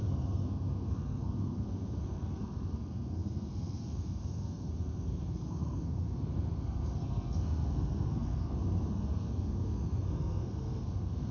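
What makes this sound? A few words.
motorcycles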